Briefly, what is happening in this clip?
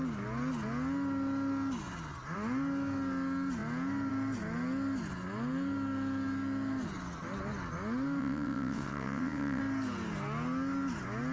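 Ski-Doo Gen 5 Turbo R snowmobile's turbocharged two-stroke engine revving up and down again and again as the sled is ridden through deep powder.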